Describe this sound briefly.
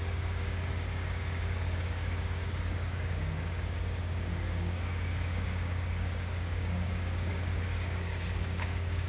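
Concrete pump truck running steadily under load with a constant low drone while concrete is pumped through its hose.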